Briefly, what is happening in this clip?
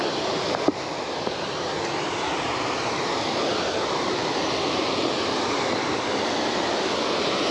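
Fast-flowing water rushing steadily and evenly.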